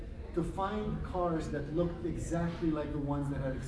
Bildmuseet. Umeå.
Passing artist talk/tour